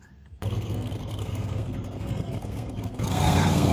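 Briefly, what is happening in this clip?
Race-built GMC pickup's engine revving hard over and over.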